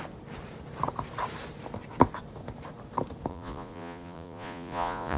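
Hands handling a case and its contents at close range: scattered light taps and clicks with some rustling, one louder knock about two seconds in.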